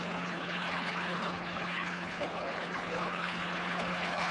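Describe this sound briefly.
Steady, loud engine noise with a constant low hum underneath, running without a break.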